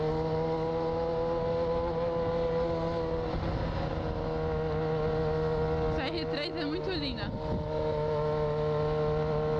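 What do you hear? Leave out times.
Yamaha XJ6's 600 cc inline-four engine heard from the rider's seat, through an exhaust run without its baffle.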